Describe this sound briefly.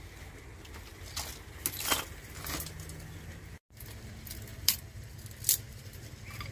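Dry twigs and brushwood crackling and snapping as they are handled and laid as kindling in a brick firebox.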